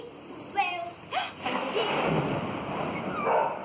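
A loud thunderclap that rumbles on for about two seconds, starting about one and a half seconds in.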